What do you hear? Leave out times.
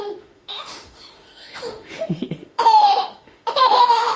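Baby laughing hysterically in a string of bursts.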